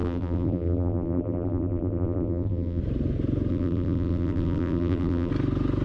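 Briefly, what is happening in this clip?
Dirt bike engine running steadily while riding on a muddy road.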